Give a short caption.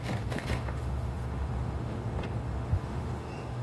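A few faint clicks and light knocks over a low steady outdoor rumble.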